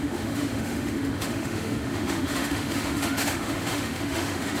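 Kitchen range hood fan running with a steady low hum, while metal tongs click and scrape against a wok as noodles are stir-fried; the clicks come in a cluster around the middle.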